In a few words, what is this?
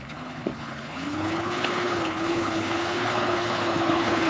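SUV engine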